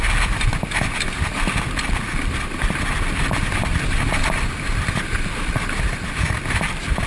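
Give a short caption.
Specialized SX Trail mountain bike descending dry, rocky dirt singletrack: tyres rolling over dirt and stones, with frequent sharp rattles and knocks from the bike and wind on the helmet-camera microphone.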